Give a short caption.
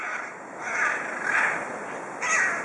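Scarlet macaws giving harsh, raspy squawks.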